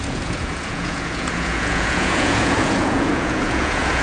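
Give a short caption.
A car driving past on an asphalt road.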